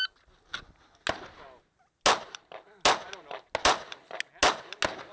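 A shot timer gives its start beep, then a Kahr CW9 9mm pistol fires a rapid string of shots, roughly one every half second.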